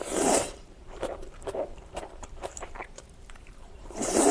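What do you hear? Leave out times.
Close-miked eating of agar-jelly noodles in cold broth.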